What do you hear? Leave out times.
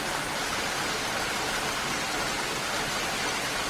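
Steady rain falling: an even hiss of raindrops.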